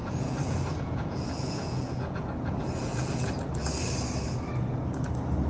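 A person breathing close to the microphone in soft, even breaths about once a second. A few light clicks from the buttons of a Suunto Ocean dive watch come around the middle, one sharper than the rest.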